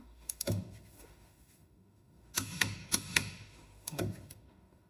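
Plastic clips on the ABS sensor wiring being snapped into place by hand on a car's wheel hub: a series of sharp clicks and small knocks, with a quick cluster of them about two and a half seconds in.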